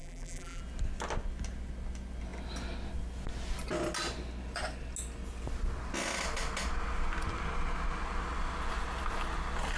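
Scattered clicks, taps and knocks of small hand tools being handled while desoldering a jumper on a circuit board, with a louder rustling clatter about five and a half seconds in, over a low steady hum.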